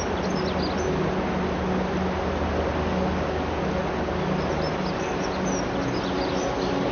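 Steady rush of river water, with birds chirping briefly around the start and again near the end, over a low steady hum.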